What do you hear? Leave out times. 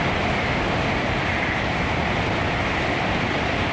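LNER Azuma (Class 800/801) high-speed train passing through at speed, a loud rush of wheels on rail and air that holds steady.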